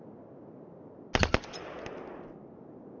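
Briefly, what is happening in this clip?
Small-arms gunfire.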